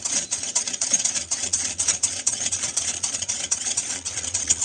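Wire whisk beating egg yolks in a glass bowl over a double boiler: a fast, steady run of clicks and scrapes of metal on glass, over a constant low hum. The yolks are being whisked without pause while they cook so that they do not form lumps.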